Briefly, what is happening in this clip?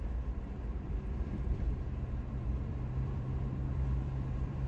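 Engine drone and tyre/road noise heard from inside the cabin of a classic car cruising along an open road.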